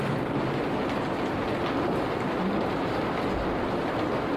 Bickendorf, Köln, Deutschland - cologne, backyard factory hall, april rain
Inside a factory hall. The sound of different states of rain pouring on the roof top. Some high heel boots steps on the concrete floor.
soundmap d - social ambiences and topographic field recordings